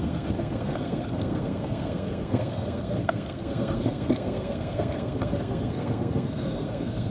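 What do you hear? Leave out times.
Steady wind noise on the action camera's microphone and the hiss of cyclocross tyres rolling through wet mud, with a few small clicks.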